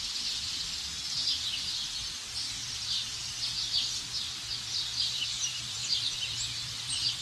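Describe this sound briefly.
Many small birds chirping and calling at once in a dense, continuous spring woodland chorus of short high notes, over a faint even background hiss.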